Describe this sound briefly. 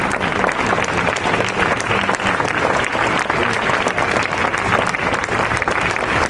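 Theatre audience applauding.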